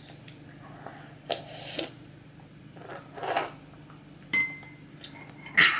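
Metal spoon clinking and scraping against a small ceramic bowl, with about five separate light clinks.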